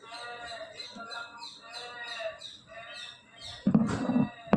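Mixer grinder motor being handled and worked with a screwdriver: a brief clatter about three and a half seconds in, then a sharp click. Behind it, a rhythmic chirping pattern repeats about twice a second.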